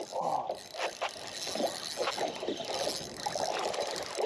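Small waves slapping and lapping against the hull of a small skiff, with a few sharp knocks.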